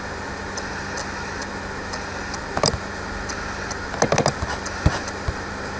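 Computer mouse clicks over a steady low electrical hum: one click about two and a half seconds in, a quick run of three or four a second later, then two more single clicks.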